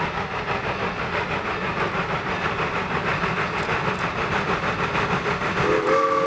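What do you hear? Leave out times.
Norfolk & Western M-class 4-8-0 steam locomotive approaching, its running noise a dense steady rush.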